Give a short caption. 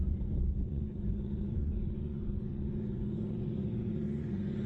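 John Deere 4240's six-cylinder turbo diesel engine working hard under load, pulling a four-furrow plough, with a steady drone.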